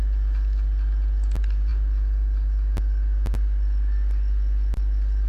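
Steady low electrical hum, with five short sharp clicks, two of them in quick succession a little past the middle.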